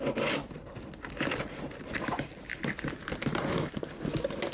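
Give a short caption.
Cardboard shipping box being cut open with a utility knife through its packing tape and cardboard.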